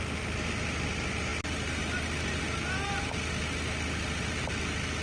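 A steady low engine hum under a constant rush of background noise, with two short clicks a little past the middle.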